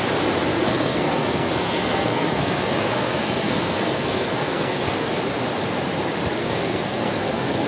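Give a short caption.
Ocean surf breaking and shallow seawater washing over a sandy beach.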